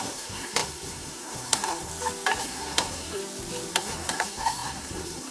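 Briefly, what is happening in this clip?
Diced zucchini, carrot and onion sizzling in a frying pan while being stirred with a wooden spatula.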